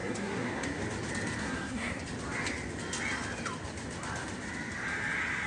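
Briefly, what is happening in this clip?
Pigeons cooing now and then, soft low calls, over a steady low hum.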